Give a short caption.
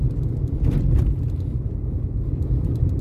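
Car driving through town traffic, heard from inside the cabin: a steady low rumble of engine and tyre noise.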